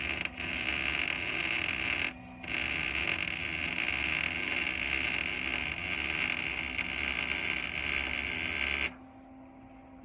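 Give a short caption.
Wire-feed (MIG) welder arc welding steel tubing to a car's frame.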